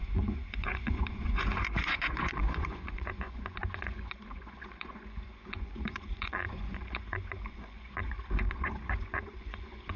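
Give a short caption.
Sea swell sloshing and splashing around a kayak close to a cliff, with a steady low rumble and many short drip and splash clicks.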